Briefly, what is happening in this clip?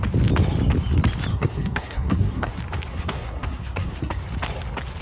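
Running footsteps on a gravel path, an even, steady stride of crunching foot strikes.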